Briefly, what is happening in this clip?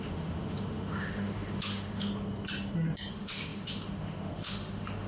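A metal spoon and chopsticks clinking against a ceramic rice bowl.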